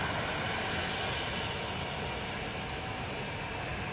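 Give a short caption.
Jet airliner's CFM56 turbofan engines running at taxi power on a Boeing 737-900ER as it turns onto the runway and lines up.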